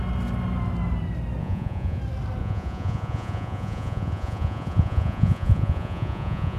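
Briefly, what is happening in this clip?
Diesel-electric freight locomotive running with a low engine rumble and a high whine.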